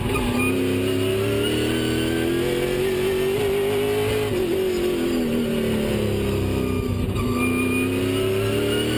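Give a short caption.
Stock car's V8 racing engine at speed on a short oval, heard from on board.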